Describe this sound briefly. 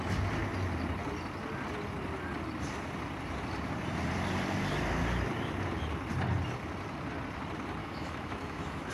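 Heavy tipper truck engines running while their dump beds are raised to unload earth.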